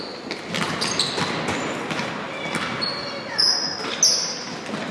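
Basketball game play on a hardwood gym floor: the ball bouncing, sneakers squeaking and players' feet thudding, with voices in the gym.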